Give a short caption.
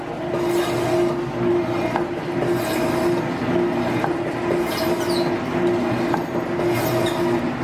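Metal shaper cutting across the welded steel top of a frame base.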